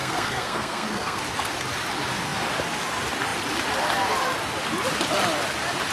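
Steady wash of water in a shallow wave pool, with faint voices of people in the pool behind it.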